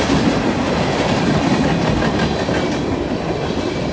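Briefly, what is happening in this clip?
Mixed freight cars of a passing freight train rolling by at track speed: steel wheels rumbling and rattling over the rails.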